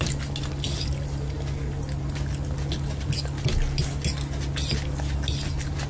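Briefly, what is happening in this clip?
Forks clinking and scraping on stainless steel plates while noodles are eaten, in scattered clusters of sharp clicks, with chewing between them over a steady low hum.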